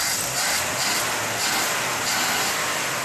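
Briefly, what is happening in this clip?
Engine of a 1959 Chevrolet pickup running with its air cleaner off, alive after sitting for almost three years.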